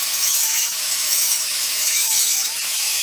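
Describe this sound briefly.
Angle grinder cutting into ceramic wall tile and the mortar bed behind it, its motor pitch dipping and recovering as it is pressed into the cut.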